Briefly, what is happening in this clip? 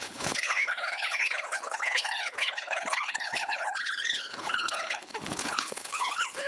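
High-pitched, wavering vocal sounds without words, much like a dog's whining and yelping, from a person.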